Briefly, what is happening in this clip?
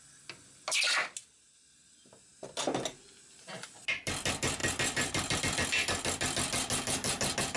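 Small hammer tapping rapidly on an annealed copper disc held in a bench vise, flanging the edge of a copper boiler end plate.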